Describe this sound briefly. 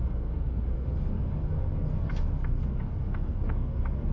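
Mercedes-Benz Actros truck under way, its engine running with a steady low drone.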